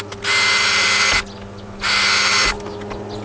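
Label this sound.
cordless drill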